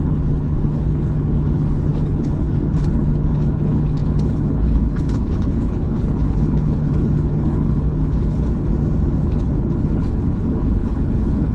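Cabin noise of a Boeing 737-900ER taxiing after landing: the steady run of its CFM56 turbofans at taxi power and the low rumble of the airliner rolling on the pavement. A steady low hum runs through it, breaking off briefly about halfway through.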